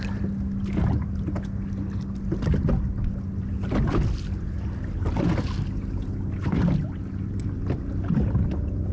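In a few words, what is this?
boat hull waves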